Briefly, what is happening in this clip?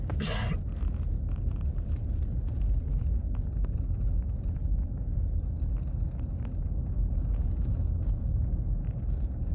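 Wind buffeting the microphone outdoors: a steady low rumble throughout.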